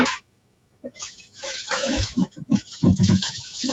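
Rustling and scraping with a few light knocks as an animal's container is handled and a blue-tongued skink is lifted out. It starts about a second in and goes on irregularly after that.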